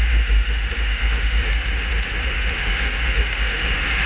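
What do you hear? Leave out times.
Motorcycle riding at road speed on a wet road, heard through a helmet camera's microphone: heavy wind buffeting over the engine and the hiss of tyres on wet tarmac.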